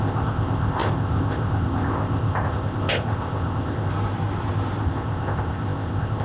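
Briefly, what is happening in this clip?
Miele Professional PT 7186 XL commercial tumble dryer running in its drying phase: a steady low hum from the drum motor and heating blower as the drum tumbles a load of rags.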